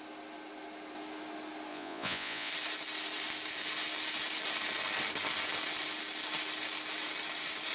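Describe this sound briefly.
Welding arc from a VEVOR MIG-200D3 multi-process welder joining two steel plates: two short tack welds.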